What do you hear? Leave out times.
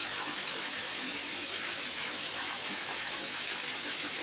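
Waterfall: falling water making a steady, even rushing hiss.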